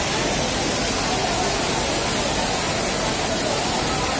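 Heavy rain pouring down onto a train's coaches: a loud, steady hiss.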